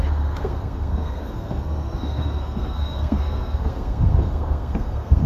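Footsteps on a footbridge walkway, faint irregular knocks at a walking pace, over a low steady rumble.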